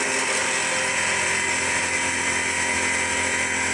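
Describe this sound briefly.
CNC turn-mill machine running.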